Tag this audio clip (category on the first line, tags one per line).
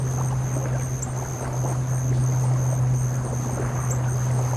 Soundscapes > Nature
lagoon
field-recording
wind
morning
waves